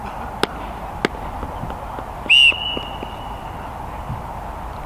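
Referee's whistle, one short blast, signalling that the penalty kick can be taken, with a thin fainter tone trailing on for about a second. Two sharp clicks come before it, over steady open-air background noise.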